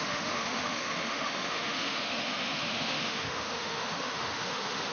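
Fast, swollen river rushing through rapids: a loud, steady churning of water that starts suddenly at the cut.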